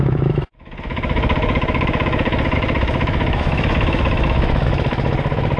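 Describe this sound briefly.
Four-stroke single-cylinder dirt bike engines (a KTM SX-F 250 and a Yamaha WR450F) running and revving, the pitch rising and falling over and over as the bikes are ridden across grass.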